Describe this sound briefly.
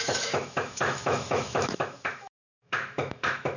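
Metal spatula scraping and clinking in a wok of hot oil as fried shiitake mushrooms are scooped out, in quick repeated strokes.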